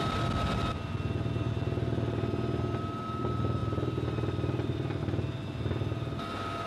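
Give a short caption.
UH-1Y Venom helicopter noise with a steady whine and low rumble.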